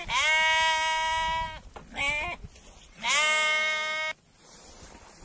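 Sheep bleating in a flock: two pairs of bleats, each a short bleat followed by a long, steady one held for over a second.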